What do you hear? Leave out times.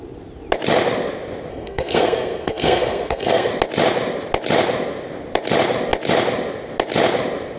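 Short-barrelled AK-pattern rifle firing: about a dozen single shots at uneven intervals, each with a short echo.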